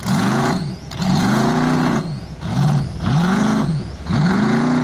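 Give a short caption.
Lifted square-body pickup mud truck's engine revving hard as it churns through the mud, its pitch climbing and falling with the throttle.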